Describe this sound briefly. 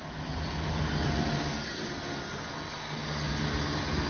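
Class 168 diesel multiple unit passing close by.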